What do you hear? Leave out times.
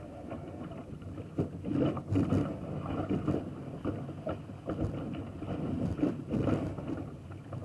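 Water rushing and splashing along the hull of a small single-handed sailing dinghy moving fast under sail, with waves knocking irregularly against the bow.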